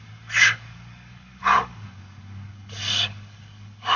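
A man's sharp, forceful breaths, four of them about a second apart, as he strains to press a 40 kg kettlebell overhead with one arm.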